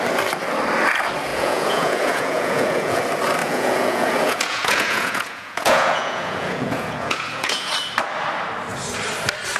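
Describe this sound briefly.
Skateboard wheels rolling on a smooth skatepark floor, broken by the sharp pops and clacks of the board on tricks and landings, several times over.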